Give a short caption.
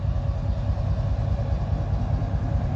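CSX diesel-hauled freight train passing on the bridge.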